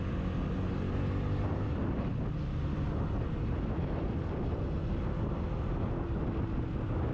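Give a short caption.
Motorcycle engine running steadily as it is ridden along a street, its pitch drifting a little with speed, over a steady rush of wind and road noise.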